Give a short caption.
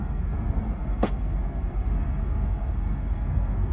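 Steady low rumble of wind on the microphone and road traffic.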